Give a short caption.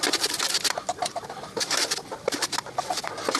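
Orange rind rubbed over the fine side of a metal box grater: a run of short, scratchy rasping strokes, with the odd click of metal against the glass bowl.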